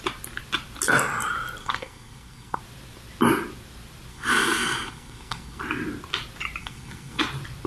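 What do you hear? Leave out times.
A person chewing a mouthful of wasabi and sushi roll with the mouth closed, with small wet mouth clicks. A few sharp bursts of breath come through.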